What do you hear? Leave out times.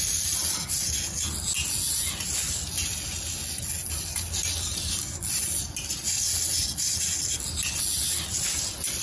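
Hobby servo motors of a small eight-servo biped robot whirring as it walks, with its foot plates scraping on a stone floor and sharp clicks now and then.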